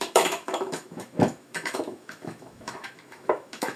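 Small plastic makeup cases and pencils clicking, knocking and rustling together as they are rummaged through by hand: a string of irregular light clicks.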